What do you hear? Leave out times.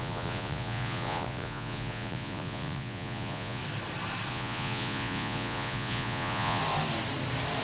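A field of dirt-track race cars running laps on an oval, their engines loud and steady.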